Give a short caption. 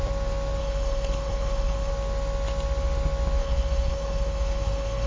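A few faint, widely spaced computer mouse clicks over a steady electrical hum with a thin whine.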